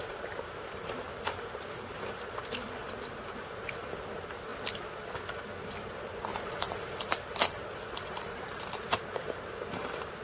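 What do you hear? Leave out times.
Close-miked chewing and crunching of crackers.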